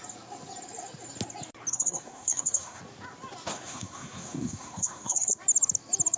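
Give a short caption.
Week-old chick peeping.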